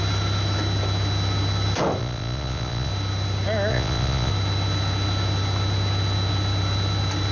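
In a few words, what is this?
car engine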